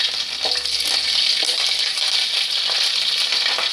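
Curry leaves, dried red chillies and green chillies sizzling in hot oil for a tadka (tempering), a steady hiss with scattered pops and crackles.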